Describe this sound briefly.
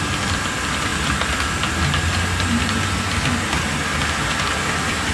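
HO scale model locomotives running past on sectional track: a steady electric-motor whine and rumble with many small clicks of wheels over the rail joints.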